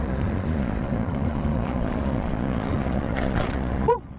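Wind buffeting the microphone of a handlebar camera on a moving bicycle, a steady low rumble mixed with road noise. About three and a half seconds in comes a short beep that falls in pitch, and then the noise suddenly drops away.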